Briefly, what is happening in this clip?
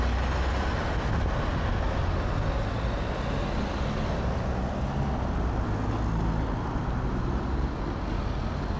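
Steady city traffic noise with a low rumble, heard from a moving bicycle.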